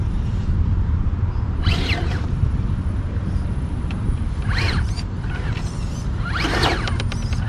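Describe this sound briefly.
RC rock crawler's electric motor and drivetrain whining in repeated short bursts of throttle as it claws up a steep rock face, the pitch rising and falling with each burst.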